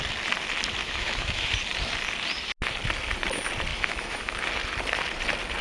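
Pine forest ambience: a steady hiss with fine crackling through it, broken by a brief dropout about three seconds in.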